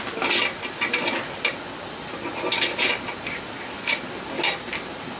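Irregular light clicks and taps of metal hardware being handled and fitted by hand on the metal seat plate under an office chair seat, about a dozen sharp clicks spread unevenly over a few seconds.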